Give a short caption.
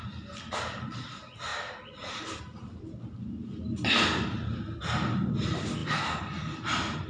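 A man breathing hard from exertion during push-ups.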